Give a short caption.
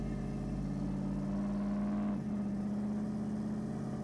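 Boosted V8 engine of a Ford F-150 Lightning pickup running steadily at highway speed.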